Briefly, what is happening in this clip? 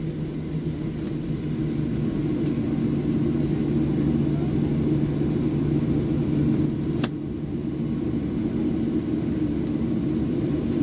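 Boeing 737-700's CFM56-7B jet engines heard from inside the cabin while taxiing.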